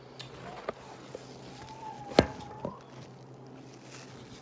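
A phone camera being handled and set back down on a table: small taps, one sharp knock about halfway through and a softer knock just after, over a steady low hum.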